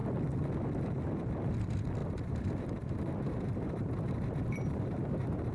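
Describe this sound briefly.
Steady rush of wind over an onboard camera microphone with road bike tyre and road noise while riding at speed. A few brief high tones break in now and then.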